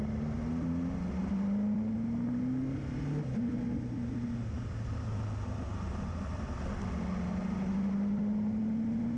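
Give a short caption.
Motorcycle engine pulling up a steep, winding climb. Its pitch rises several times under throttle and drops back between the rises.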